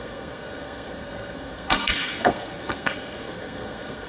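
Snooker balls on a match table as the black is potted: a sharp click of cue on cue ball about two seconds in, the cue ball clicking into the black a moment later, then a few lighter knocks as the black goes into the pocket and the balls settle.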